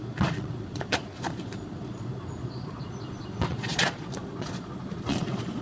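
A basketball thumping on an asphalt driveway and being caught, several irregularly spaced thumps, the loudest about half a second in.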